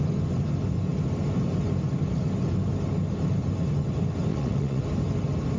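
Steady rushing airflow noise in the cockpit of an ASK 21 two-seat glider in flight, a low even rumble that does not change.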